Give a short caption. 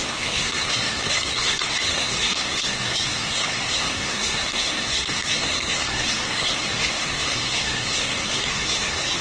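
White-tailed deer licking and gnawing a mineral block close to the microphone.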